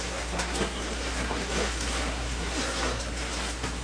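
Many faint, scattered small clicks and rustles from a group of children sliding the beads back on their rekenrek abacus boards to clear them.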